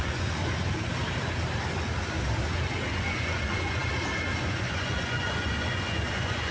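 Steady low rumble of street noise, with a faint high whine in the second half.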